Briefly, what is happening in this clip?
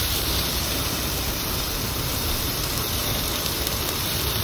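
A gas camping stove burning steadily under a pan.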